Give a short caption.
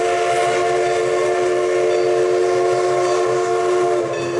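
Steam chime whistle of a 1920 Alco 2-6-0 Mogul steam locomotive sounding a chord of several notes in the grade-crossing pattern: long, long, short, long.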